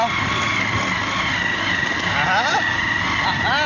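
Motorcycle riding over a rough gravel road: a steady rush of engine, tyre and wind noise on the microphone, with snatches of a voice about halfway through and near the end.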